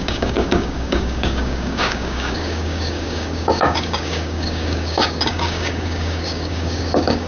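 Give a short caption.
Hands working a ball of donut dough in flour on a wooden board: soft rubbing and scattered light taps as the dough is pressed flat, with a few sharper knocks on the board.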